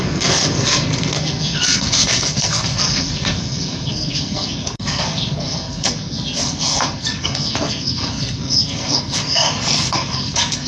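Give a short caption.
Cleaver chopping and slicing a banana stem sheath on a brick block: irregular sharp knocks and crisp cuts, some in quick clusters.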